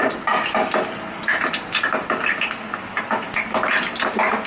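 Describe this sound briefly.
Breaded Scotch egg deep-frying in hot oil in a small saucepan.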